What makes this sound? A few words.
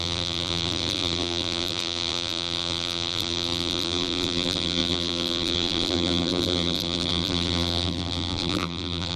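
motorcycle engine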